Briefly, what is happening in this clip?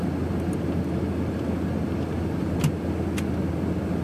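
Steady drone of cabin noise inside an Airbus A380 airliner, engines and airflow humming without change.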